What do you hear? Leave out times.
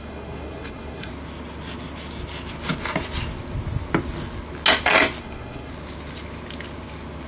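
Kitchen knife cutting tomatoes on a wooden cutting board: a few soft cutting and scraping sounds.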